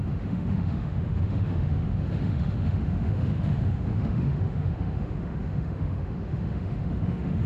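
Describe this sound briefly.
NYC Subway R142 car running at speed, heard from inside the car: a steady low rumble of wheels on the rails.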